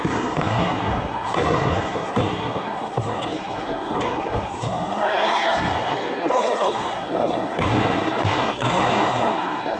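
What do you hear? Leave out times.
Irregular thuds of feet and bodies landing and stamping on a training-hall floor, with voices in the background, all echoing in a large room.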